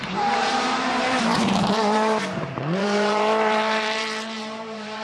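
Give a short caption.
Subaru Impreza WRX STI Spec C's turbocharged EJ20 boxer four with equal-length headers at full throttle as the rally car passes.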